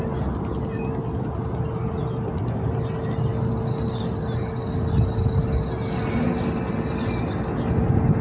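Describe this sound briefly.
Outdoor ambience in a parking lot: a steady low rumble of wind and distant traffic under a constant hum.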